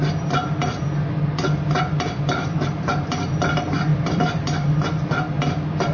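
Metal spatula scraping and knocking against a nonstick kadai while stirring sesame seeds as they dry-roast, with sharp ringing strokes at about three a second and a brief pause about a second in. A steady low hum runs underneath.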